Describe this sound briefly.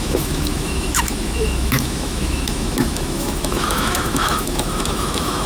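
Small-tip Phillips screwdriver turning out the tiny screws at the bottom of an iPhone 2G: faint ticks and clicks of the bit in the screw heads.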